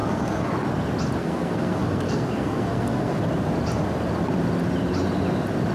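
A small bird chirping outdoors: a short, high call repeated every second or so over a steady low background hum.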